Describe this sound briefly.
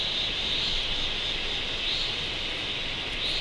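Forest insect chorus: a steady high-pitched buzz that swells and dips several times, over a continuous low rush.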